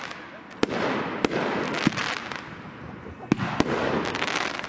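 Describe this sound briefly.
Consumer (Class C) aerial fireworks going off.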